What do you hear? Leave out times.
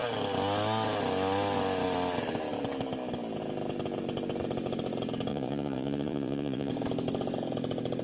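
Petrol chainsaw running and cutting into a wooden log, its two-stroke engine pitch repeatedly rising and falling as it works through the wood.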